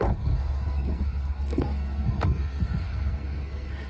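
2023 Chevrolet Silverado 1500 pickup's rear door shutting with a loud thump just after the start. Two sharper knocks follow about two seconds in, over a steady low hum.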